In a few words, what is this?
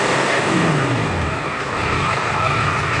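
diesel engine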